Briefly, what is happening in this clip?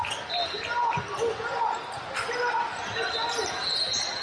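Basketballs bouncing on a hardwood gym floor, with indistinct voices echoing around a large gym.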